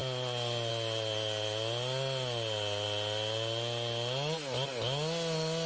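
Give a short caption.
Large two-stroke chainsaw running at high revs while cutting through trembesi wood, its engine note rising and dipping continuously as the bar bites and the load changes.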